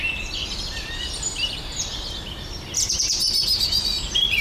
Dans le bois de Memard 73100 Aix-les-Bains, France - rouge gorge
Un rouge gorge au premier plan entouré de merles et autre oiseaux dans ce petit bois près du Jardin Vagabond, en zone péri urbaine, arrière plan de la rumeur de la ville et des bateaux sur le lac.
France métropolitaine, France, 1 April, 11:30